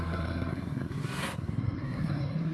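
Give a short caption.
Motor vehicle engines running close by, with traffic passing on the road.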